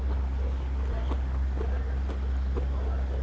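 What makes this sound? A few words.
cutlery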